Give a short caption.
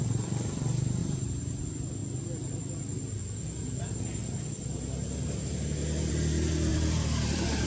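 Motor vehicle engines running.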